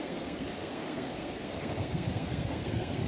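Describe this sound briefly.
Steady rushing of a shallow rocky stream.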